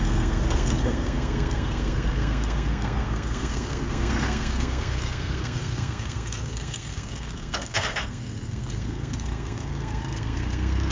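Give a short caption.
Beef slices sizzling on an oiled flat griddle, with a metal turner scraping and clicking against the plate.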